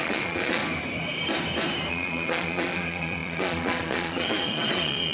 a peacefull and dignified claim for recognition of human rights, supported by many citizens